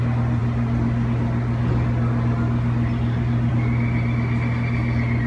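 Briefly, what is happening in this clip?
Steady low electrical hum with an even hiss, unchanging throughout.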